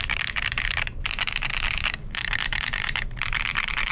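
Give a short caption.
Mechanical keyboard fitted with factory-lubed Akko V3 Pro switches being typed on.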